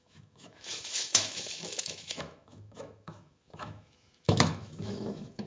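Light scraping and knocking as 2x4 wall plates are marked out with a pencil and tape measure, then, about four seconds in, a sudden clatter and scrape as a long metal straightedge is picked up and slid across the plywood and boards.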